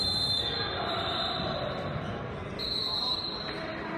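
Referee's whistle blown twice in a wrestling bout: a high, steady blast at the start that fades within about two seconds, then a second blast near the end. Spectators' chatter runs underneath.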